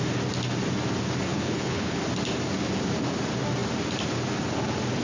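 Three faint computer mouse clicks about two seconds apart, each a quick double tick, over near-silent room tone.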